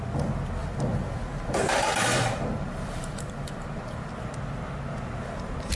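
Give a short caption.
Haircutting scissors snipping through sections of wet hair: a few short cuts.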